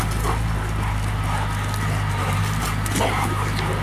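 Cane corso dogs running and lunging on bare dirt, paws padding and scuffing, over a steady low hum.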